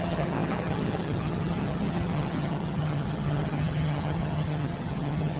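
City street ambience: a steady rumble of traffic with a low, even hum running underneath.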